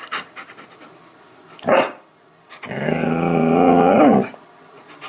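Alaskan Malamute moaning: a short sharp yip about one and a half seconds in, then a long drawn-out pitched moan that grows louder, and another moan starting near the end.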